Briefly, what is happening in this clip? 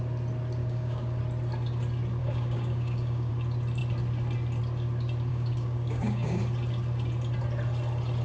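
Steady low hum with faint drips of water in a bathtub.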